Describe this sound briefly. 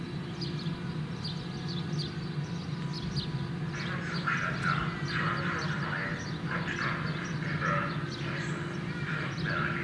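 Bombardier Talent 2 (DB class 442) electric multiple unit standing at the platform, humming steadily.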